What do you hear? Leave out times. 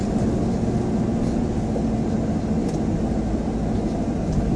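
Car driving at steady speed, heard from inside the cabin: a continuous low drone of engine and tyre noise.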